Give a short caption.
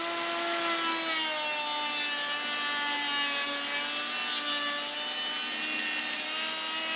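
Table-mounted router running at speed, cutting a groove along a long wooden door stile as it is pushed past the bit, with a shop vacuum running at the same time. The motor's steady whine dips and recovers slightly in pitch a few times as the cutting load changes.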